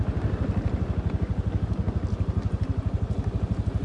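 Motorcycle engine running at low, steady revs, its exhaust beat pulsing evenly.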